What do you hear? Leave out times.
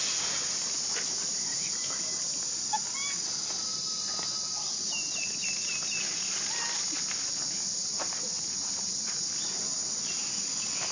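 Steady high-pitched drone of a chorus of insects, with a few faint short chirps now and then.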